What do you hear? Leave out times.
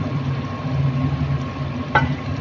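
A metal spoon clinking and scraping against the pot and plate while ladling out stew with its broth: scattered sharp clinks over a steady low hum.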